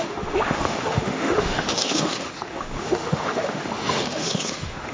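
Footsteps and rustling of someone moving on foot at the water's edge: irregular small knocks and scuffs with short bursts of hiss about two seconds in and again near the end.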